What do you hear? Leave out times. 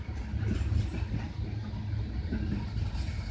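Loaded coal hopper cars rolling past, their steel wheels clacking over rail joints above a heavy steady rumble.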